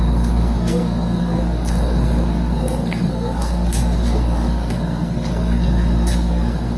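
Close-miked biting and chewing of soy garlic fried chicken: scattered faint wet clicks and crunches over a steady low background hum.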